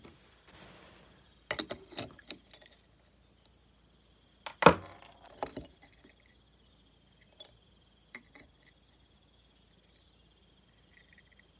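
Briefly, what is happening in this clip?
Metal hand tools clinking and knocking against a chainsaw's steel flywheel and the workbench: scattered short taps and clinks with pauses between.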